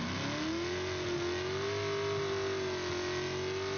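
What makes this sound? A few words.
tractor engine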